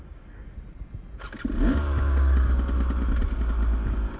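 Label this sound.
dirt bike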